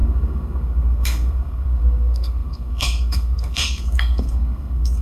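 Small craft scissors snipping a paper sticker, a handful of short, sharp clicks scattered between about a half and four seconds in.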